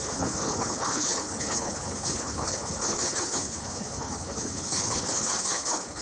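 Diesel engines of tracked excavators running steadily while they dig broken stone. Loose rock clatters in bursts about two and a half seconds in and again from about four and a half to five and a half seconds in.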